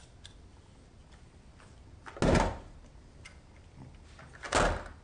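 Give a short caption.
A plastic baby toy banged and knocked against the floor.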